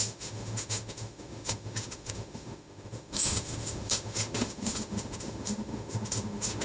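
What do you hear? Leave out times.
German Shepherd moving about on carpet: light scratches and ticks from its paws.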